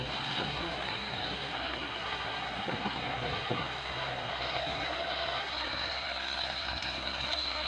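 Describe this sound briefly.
Massey Ferguson 390 4WD tractor's diesel engine running steadily under load while it drives a rear-mounted rotary tiller, with a steady high whine above the engine note.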